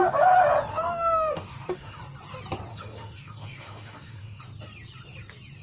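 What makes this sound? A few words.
rooster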